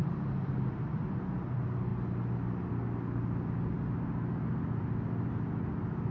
VEHCar loud car driving and parking TK SASSMKH8020
A car with a loud exhaust drives through my neighborhood, then parks under my window, revs the engine for a bit then stops. Then starts up again for a bit before turning the car off again.
Microphones: Sennheiser MKH 8020 in SASS
Recorder: Zaxcom Maaxx
automobile, car, city, engine, exhaust, field-recording, loud, outside, start, urban, vehicle, vroom